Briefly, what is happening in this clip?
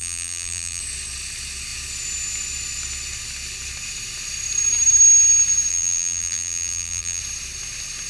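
Haas ST20SSY CNC lathe machining stainless steel bar stock: coolant spraying in a steady hiss over a low machine hum.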